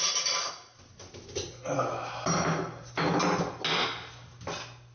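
Metal shower-fixture trim and hand tools being handled, with sharp metallic clanks and clatter that ring briefly. One clank comes right at the start, then several more between about two and a half and four seconds in.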